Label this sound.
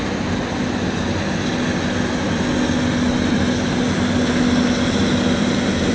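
engine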